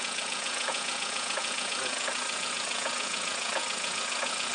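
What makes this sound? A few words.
steering rack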